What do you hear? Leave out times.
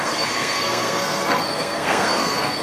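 Canister vacuum cleaner running steadily with a high whine as its floor head is pushed over a rug and wooden floor.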